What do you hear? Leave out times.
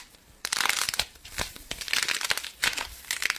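Metallic foil crinkling and crackling as foil-wrapped balls of kinetic sand are pressed and crushed by fingers.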